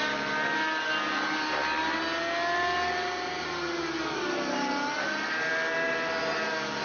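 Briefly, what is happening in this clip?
The O.S. MAX-55HZ glow engine and rotors of a JR Vibe 50 NEX radio-controlled helicopter running in 3D aerobatic flight. The pitch rises and falls over and over as the helicopter manoeuvres.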